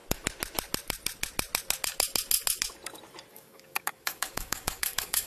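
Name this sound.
hammer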